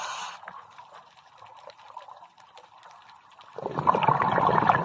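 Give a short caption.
Scuba diver breathing through a regulator underwater.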